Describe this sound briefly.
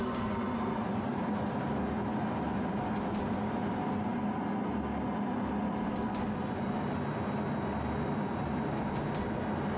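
Steady drone of aircraft engines heard from inside an aircraft in flight.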